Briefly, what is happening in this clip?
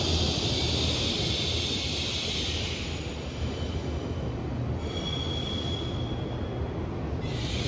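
N700S Shinkansen train pulling into the platform and braking to a stop. Its running noise carries a high whine that falls steadily in pitch as it slows. After it stops, a few short bursts of hissing follow.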